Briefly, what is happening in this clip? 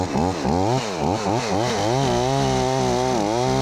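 Stihl 044 two-stroke chainsaw running at high revs while cutting through a downed tree trunk.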